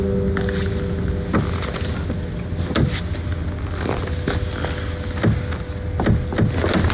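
Scattered clicks and knocks of a glass door's handle and lock being tried by hand, the door not opening, coming quicker toward the end. The last notes of an acoustic guitar die away at the start.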